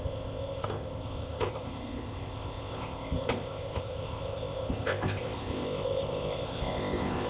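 Log truck's hydraulic grapple loader at work: the truck engine running with a steady hydraulic whine as the grapple swings and opens, slowly growing louder. Three sharp knocks come a couple of seconds apart.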